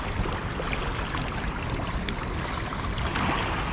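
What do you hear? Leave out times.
Shallow river water lapping and washing over shoreline rocks as a steady splashing rush.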